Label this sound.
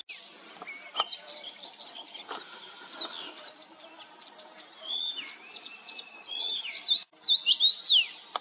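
songbird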